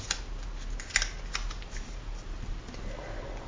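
Paper and sticker handling on a desk: a few light clicks and taps with soft paper rustle as the planner inserts are slid into place and a sticker is picked up.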